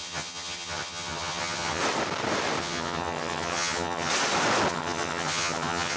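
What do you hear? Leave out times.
A diesel-hauled express passenger train running at speed directly over a microphone lying between the rails. It is a loud, continuous rush of steel wheels on rail.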